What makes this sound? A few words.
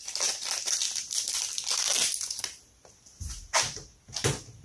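plastic wrap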